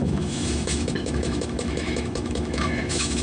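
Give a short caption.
Salt shaker being shaken over a plastic measuring spoon.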